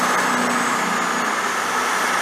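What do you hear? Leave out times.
CrossCountry Voyager diesel-electric multiple unit departing: its underfloor diesel engines run up to power as it moves off.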